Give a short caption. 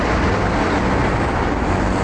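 Busy city street traffic: cars, vans and motorbikes running and passing in a steady mix of engine and tyre noise.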